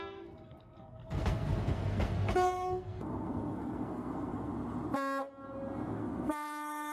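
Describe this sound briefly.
Train horns from several trains in turn, over the noise of trains passing. They are mostly two-tone horns sounded in short alternating high and low blasts, with one longer blast.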